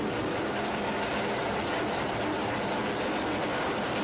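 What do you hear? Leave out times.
Loud running noise inside the motor car of an EN57 electric multiple unit, still accelerating at about 70 to 80 km/h. Steady tones from the traction motors and gearing sit over a dense rumble of wheels and running gear.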